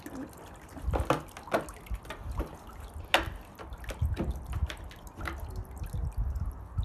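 Water splashing and dripping as a dog steps about in a shallow plastic kiddie pool that a hose is filling, with several sharp splashes and low thumps from about a second in.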